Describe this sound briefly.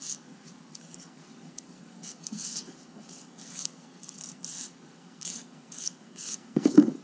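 Nail file rasping across a fingernail in quick runs of short strokes.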